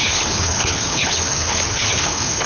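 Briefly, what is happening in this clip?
Insects drone steadily at a high pitch.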